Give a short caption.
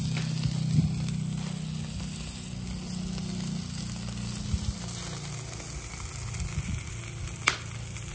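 Beef fat dripping from a skewered picanha fat cap onto live oak and charcoal embers, sizzling steadily with scattered crackles and pops as the fat renders.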